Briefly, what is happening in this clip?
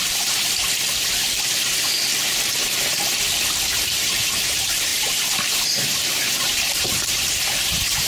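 Water trickling steadily into a waterhole.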